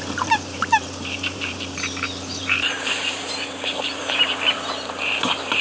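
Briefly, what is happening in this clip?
Frogs calling: many short chirps repeated quickly in a chorus over a faint steady hum.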